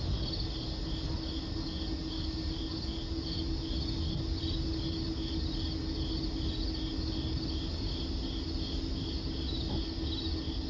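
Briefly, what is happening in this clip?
Crickets chirping in an even, repeating pulse over a low rumble of background noise.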